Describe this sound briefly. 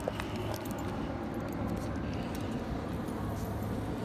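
Steady rushing noise of beach wind and surf, with light metallic jingling and clicking from the dogs' leash hardware as they are walked.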